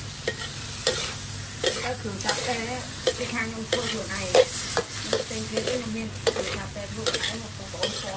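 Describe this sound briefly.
Metal spatula scraping and knocking against a steel wok as squid rings are stir-fried, with the pan sizzling underneath.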